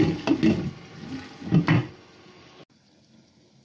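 Glass pot lid clattering against the rim of a metal cooking pot, several sharp knocks in the first two seconds, over the bubbling of the simmering onion-and-tomato mixture. Everything cuts off suddenly nearly three seconds in.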